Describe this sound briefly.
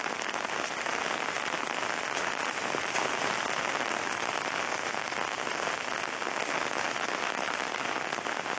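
Steady rain falling on foliage and ground.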